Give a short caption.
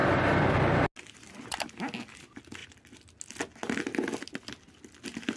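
Plastic parcel wrapping and packing tape crinkling and crackling in irregular bursts, with sharp little snips and clicks as the package is cut open.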